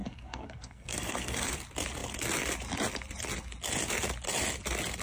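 Close-miked crinkling and crackling in irregular clusters, getting busier after about a second and a half, from baked cornstarch chunks being crunched and broken.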